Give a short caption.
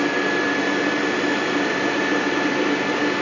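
Early-1970s Hoover U4007 upright vacuum cleaner switched on.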